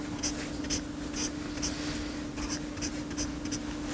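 Highlighter marker drawn across the paper of a spiral-bound book in a series of short, faint strokes, over a low steady hum.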